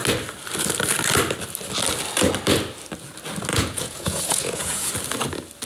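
Packing tape being ripped off a cardboard shipping box and the cardboard flaps crinkling as the box is pulled open: a run of sharp, short rips over the first four seconds or so, then quieter rustling.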